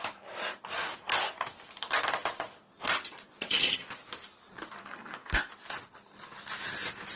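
Utility knife blade scraping and cutting through a plastic blister pack, then the plastic rustling and crinkling as it is pulled open by hand, in short irregular scratches. A single sharp click about five and a half seconds in is the loudest sound.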